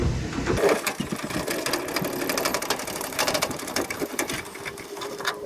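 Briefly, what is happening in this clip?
Metal clicking and clunking as an outboard lower unit on a pivoting mount is swung by hand back down into its lowered water position.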